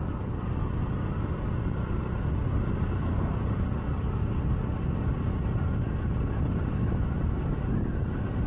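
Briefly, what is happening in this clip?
Steady road noise of a vehicle cruising along a highway: a continuous low rumble of engine, tyres and wind with a faint steady hum over it, unchanging in pace.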